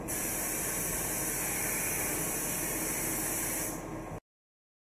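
Steady running hum of a CNC lathe robot cell, with a loud, even hiss of compressed air starting about a third of a second in and lasting about three and a half seconds. All sound cuts off suddenly a little after four seconds.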